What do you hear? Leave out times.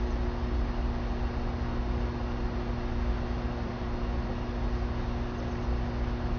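Vaillant aroTherm Plus 7 kW air-source heat pump outdoor unit running close up: a steady machine hum from its compressor and fan, with two constant low tones over a low rumble of air.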